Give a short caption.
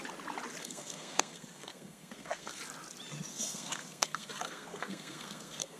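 Canoe paddles dipping and pulling through calm water, with water dripping and scattered light knocks and clicks.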